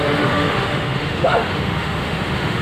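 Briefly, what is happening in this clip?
A dog barking in short yaps.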